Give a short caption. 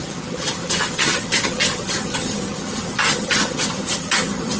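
A deck of tarot cards being shuffled in the hands: soft, irregular clicks and taps of the cards, over a faint steady hum.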